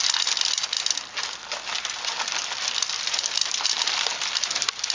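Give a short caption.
Bison eating feed pellets from a wooden trough at close range: a dense, continuous crackle of pellets being crunched and pushed about by their muzzles.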